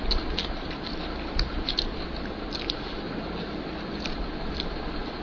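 Two people eating spicy ramen noodles with forks: chewing and slurping, with scattered short clicks of forks against plates.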